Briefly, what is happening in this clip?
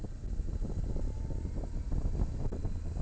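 Wind buffeting the microphone of a camera mounted on a moving motorcycle: a loud, uneven rumble with constant small gusts, and the motorcycle's engine running underneath.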